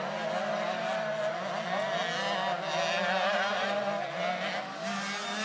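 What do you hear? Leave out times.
Several motocross bikes racing, their engines revving up and down and overlapping.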